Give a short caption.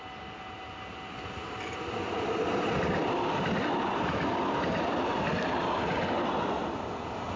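U-OV light-rail tram running past close by on ballasted track, its wheels rumbling on the rails.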